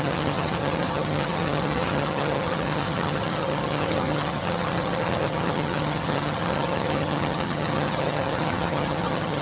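Compact concrete mixer-pump running steadily at constant speed: an even engine hum over a wash of machine noise.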